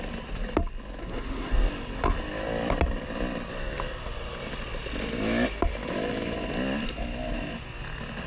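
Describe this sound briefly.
Dirt bike engine running hard under the rider, its pitch rising and falling as the throttle opens and closes through the gears, with wind rushing over the helmet-mounted microphone.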